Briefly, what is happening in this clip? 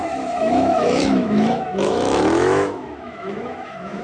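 Dodge Charger's engine revving hard, its pitch sweeping up and down again and again, with tires squealing as the car spins donuts in a burnout.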